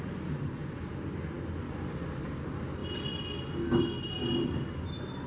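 Steady low rumble of city traffic, with two short high tones about three and a half and four and a half seconds in.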